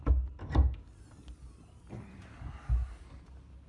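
Two heavy footfalls on the teak stern steps, then the stern lazarette hatch being opened: a second or two of sliding, rubbing noise and a thud as it comes to rest near the end of the third second.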